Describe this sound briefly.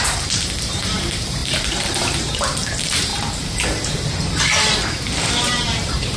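Catfish splashing and slurping at the water's surface as they take floating feed pellets: faint scattered splashes and drips.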